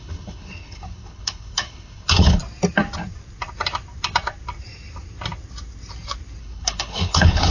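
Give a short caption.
Scattered light metal clicks and clinks as a loose 20-inch chisel chain is tightened and handled on its chainsaw bar.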